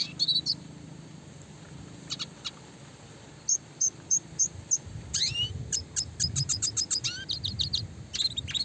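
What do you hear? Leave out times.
Red siskin singing in quick phrases of high chirps, sweeping notes and very fast rattling trills.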